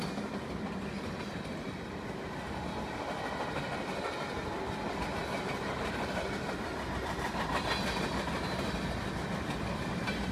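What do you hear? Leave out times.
Freight train cars (flatcars, covered hoppers and boxcars) rolling past in a steady rumble, the wheels clicking over the rail joints.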